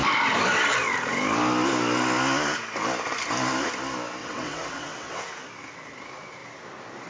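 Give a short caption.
Off-road dirt bike engines revving up and down under hard throttle on a rough trail climb.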